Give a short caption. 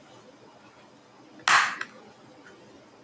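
Sharp plastic clicks and snaps as a guitar pick pries around the seam of an iPod's case, working its clips loose: a few light clicks.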